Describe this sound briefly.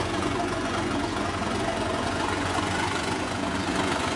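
Class 37 diesel locomotive 37421 pulling away at the head of a rake of coaches, its English Electric V12 engine running under power, with the coaches' wheels rolling over the rails.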